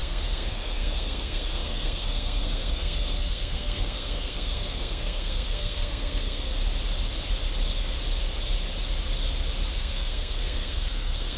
Birds and Cicada sound, train runs through, Traffic sound, Factory sound, Insects